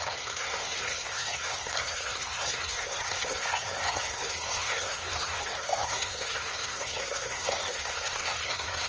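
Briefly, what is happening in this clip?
Shallow stream trickling over stones and gravel, faint and steady.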